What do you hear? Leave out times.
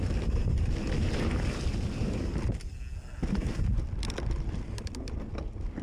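Commencal enduro mountain bike descending a trail.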